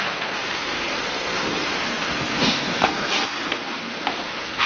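Heavy rain mixed with hail falling in a steady hiss, with a few sharper knocks about three seconds in and again near the end.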